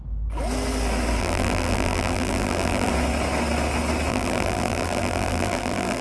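Battery-powered chainsaw starting about half a second in with a quick rise in pitch, then running steadily as it cuts an undercut into a small tree trunk.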